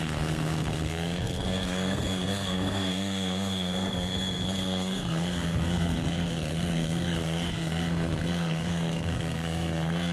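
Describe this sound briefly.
Small engine of a CY50 mini foldable cultivator (power tiller) running hard while its tines dig into soil.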